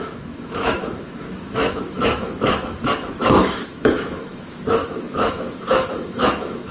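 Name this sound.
scissors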